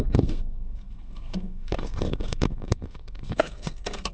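A quick series of sharp clicks, knocks and metallic clinks, like keys jangling and small hard objects being handled.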